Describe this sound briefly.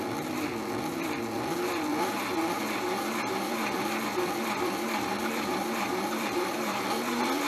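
Motor and drum of a modified toy washing machine running with one item sloshing in the water, its pitch wavering up and down.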